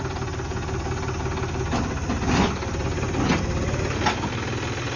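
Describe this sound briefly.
John Deere 5105 tractor's three-cylinder diesel engine running in four-wheel drive while hauling a loaded trolley over bricks, growing steadily louder.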